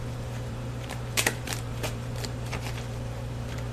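A deck of tarot cards being shuffled by hand: soft, scattered card clicks, the sharpest about one and a half seconds in, over a steady low hum.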